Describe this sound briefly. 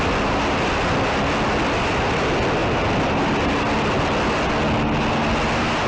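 KTM 350 EXC-F single-cylinder four-stroke enduro engine running hard under way, its note rising and falling as the throttle is worked, mixed with heavy wind buffeting on the helmet-mounted microphone. Loud throughout.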